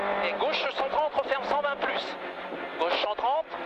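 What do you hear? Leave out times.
Renault Clio Ragnotti N3 rally car's four-cylinder engine heard from inside the cabin, driven flat out, its revs rising and falling again and again. Frequent sharp knocks and rattles run through it.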